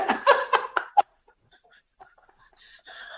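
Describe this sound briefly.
Laughter-yoga laughter coming through a video call.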